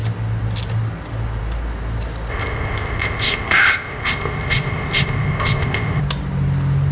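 Quarter-inch drive ratchet clicking in short, irregular strokes as the fuel rail bolts are tightened by hand, with one louder click about three seconds in. A steady low hum runs underneath.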